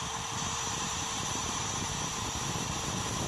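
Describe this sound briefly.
Trim router spindle on a Mostly Printed CNC running at high speed while a two-flute up-cut end mill takes a shallow finishing pass in thin steel sheet: a steady high whine over a cutting hiss.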